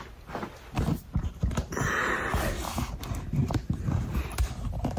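Scattered light knocks, clicks and rustling from handling as a laptop and camera are moved about on a workbench, with a short hiss about two seconds in.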